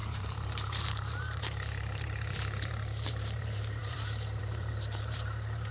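Footsteps and paws crunching through dry crop stubble and straw, with scattered crackles and scrapes, over a steady low engine drone.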